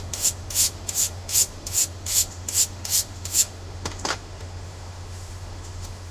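A knife being honed on a sharpening steel: about ten quick, evenly spaced scraping strokes of blade along steel, a couple more a little later, then it stops.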